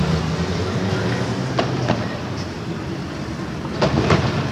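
Street traffic: a vehicle engine running with a steady low rumble, with a few sharp cracks over it, two close together about four seconds in.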